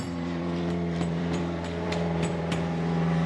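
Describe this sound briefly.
Soft-faced mallet tapping metal tubes down into a plywood welding fixture.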